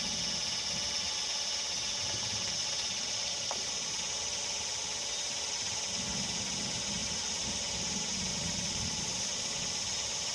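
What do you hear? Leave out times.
A steady, high-pitched chorus of insects over summer pasture, with a low rumble that comes and goes.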